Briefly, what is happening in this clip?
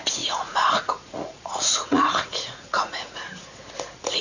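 Close whispering, broken up by many short sharp taps and handling noises as hands work a red Coca-Cola item.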